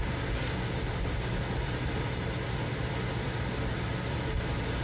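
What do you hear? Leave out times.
Steady low background rumble throughout.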